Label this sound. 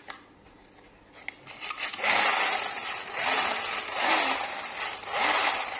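toy train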